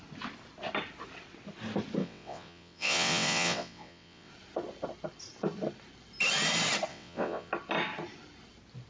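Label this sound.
drill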